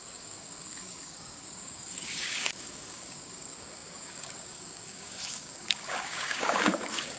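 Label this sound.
water splashing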